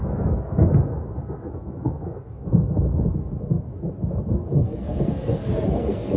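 Rolling thunder, a deep rumble that swells and fades in several surges. About four and a half seconds in, the hiss of heavy rain joins it.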